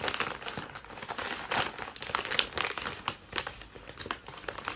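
Plastic mailing bag crinkling and tearing as it is pulled open by hand, in irregular crackles with a sharp one at the start.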